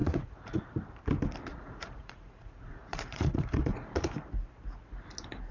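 Typing on a computer keyboard: scattered key clicks in short runs, with a pause of about a second partway through.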